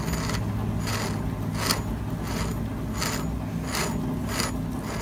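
Milling machine spindle with a drill chuck and hole saw being turned slowly to check runout on a dial indicator, making an even, repeating scrape-and-click about one and a half times a second over a steady low hum.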